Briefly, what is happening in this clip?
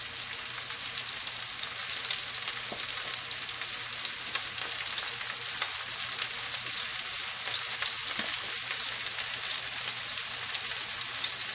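Marinated shrimp sizzling in hot oil in a nonstick frying pan, the crackle growing louder as more shrimp are laid in. A few sharp clicks stand out above it.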